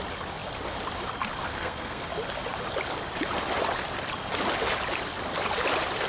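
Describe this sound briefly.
Ultrasonic dental scaler running against the teeth with its water spray, a steady watery hiss broken by many short, uneven louder scrapes, as it removes hardened tartar (calculus) from the teeth.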